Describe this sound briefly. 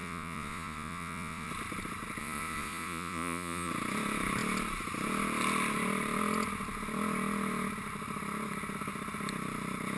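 2006 Honda CRF250R's single-cylinder four-stroke engine running under load, its pitch rising and falling over and over as the throttle is opened and closed on the trail. Scattered sharp clicks are heard over the engine.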